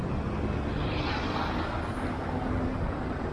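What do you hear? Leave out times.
City street traffic: a steady background of running engines and passing cars.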